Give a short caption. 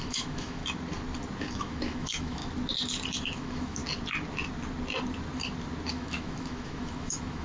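Close-up eating sounds of mutton curry and rice eaten by hand: wet chewing with irregular sharp mouth smacks and clicks, mixed with fingers squishing rice and gravy on a steel plate.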